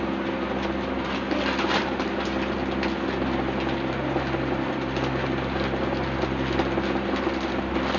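Steady machine hum, several even tones under a constant hiss, as from a motor running continuously; a brief louder swell of noise about one and a half seconds in.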